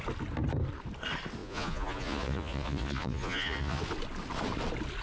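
Kayak paddle blades dipping and splashing in the sea in repeated strokes, with a low wind rumble on the microphone.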